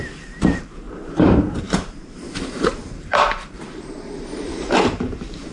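Irregular knocks, taps and thuds of things being handled and moved about, about six in all, the loudest about a second in and a sharp one about three seconds in.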